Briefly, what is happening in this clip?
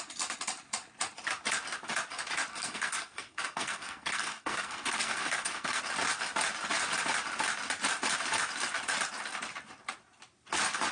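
Hungry Hungry Hippos game in play: rapid, continuous clacking of the plastic hippo levers and heads snapping at marbles.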